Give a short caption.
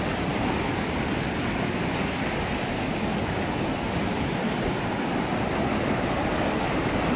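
Creek water rushing over rocks and small stepped cascades, a steady even rush.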